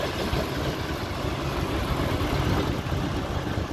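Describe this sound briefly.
B-17's Wright R-1820 radial piston engines running with a steady drone at a held pitch.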